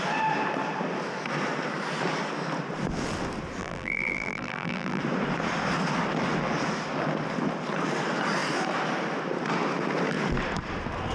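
Hockey skates scraping and carving on rink ice, a steady hiss, with scattered sharp clacks of sticks and puck and a brief high squeak about four seconds in.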